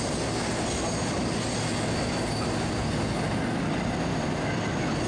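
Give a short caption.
Double-stack intermodal container cars of a freight train rolling steadily past, their wheels rumbling on the rails, with thin high-pitched wheel squeals coming and going.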